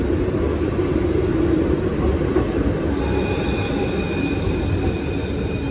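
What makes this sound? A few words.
rail vehicle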